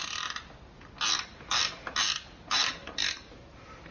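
Six short bursts of ratcheting clicks, most of them about half a second apart, as the saddle clamp on top of a bicycle seat post is worked to level a nose-up saddle.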